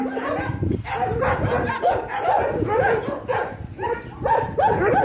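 Dogs yipping and barking in play, a quick run of short rising-and-falling yelps, thickest near the end.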